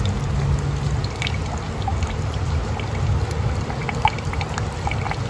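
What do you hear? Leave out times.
Steady rain falling on leaves, with scattered individual drops ticking sharply.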